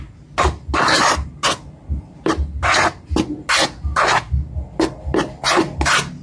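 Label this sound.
spoon stirring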